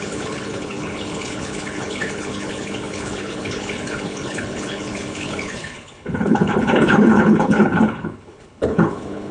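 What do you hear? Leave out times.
Aldi front-load washing machine in its wash cycle: water rushing and swishing in the drum over a steady motor hum.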